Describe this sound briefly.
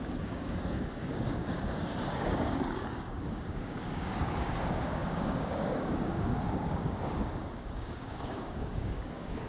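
Ocean surf washing on a beach, with wind buffeting the microphone.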